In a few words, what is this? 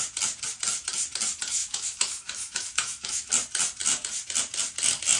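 spray bottle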